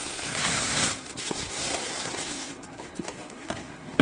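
Tissue paper crinkling and rustling as it is pulled and pushed aside inside a cardboard box, loudest in the first second, then softer handling with a few light taps.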